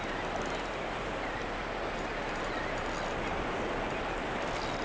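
Gulf surf washing up the beach and over the shallows, a steady hiss, with a few faint clicks now and then.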